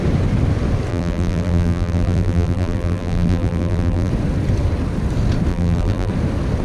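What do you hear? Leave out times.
Wind buffeting the microphone of a bicycle-mounted camera while riding, a steady low rumble that flutters unevenly, mixed with the hiss of tyres on the road.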